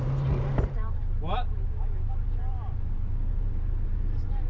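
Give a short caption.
Honda B20B four-cylinder with an aftermarket Vibrant muffler, heard from inside the cabin, running with a steady drone under way.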